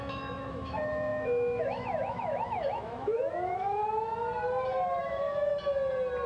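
Fire engine sirens sounding together: a rapid up-and-down yelp about one and a half seconds in, then a siren rising to a long wail and slowly falling away, over other steady siren tones.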